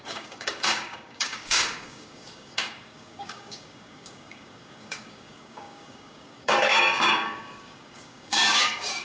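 A pot, its lid and a ladle clinking and knocking: a string of sharp clicks at first, then two bursts of clattering scrapes with a metallic ring as soup is ladled out of the pot.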